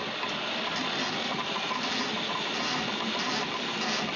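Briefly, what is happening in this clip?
Drum drain-cleaning machine spinning its cable into a sink drain, first in short, irregular bursts with pauses between them.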